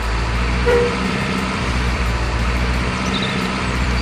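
Truck engine sound running steadily at a low pitch, with a short horn toot about a second in.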